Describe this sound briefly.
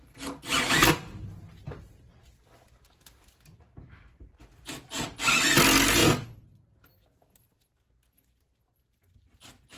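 Cordless drill/driver driving screws through a steel mounting bracket into plywood.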